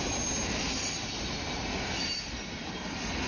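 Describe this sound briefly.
Freight cars of a manifest train rolling past at speed: steel wheels running on the rails.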